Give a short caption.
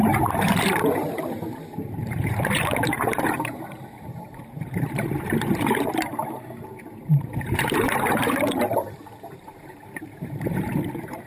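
Scuba regulator breathing underwater.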